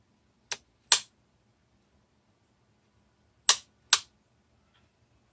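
Four sharp clicks in two quick pairs, one pair about a second in and another near the four-second mark: the beacon toggle switch on an RC transmitter being flipped to change the roof beacon lights' mode.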